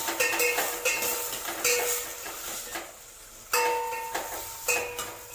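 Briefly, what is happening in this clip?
A metal spoon stirs and knocks against a stainless steel pot, the pot ringing briefly after each knock, over a faint sizzle of brinjal frying in oil.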